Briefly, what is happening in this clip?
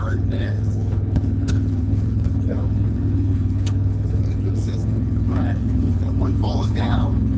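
Side-by-side UTV engine running steadily as it drives, a constant low drone.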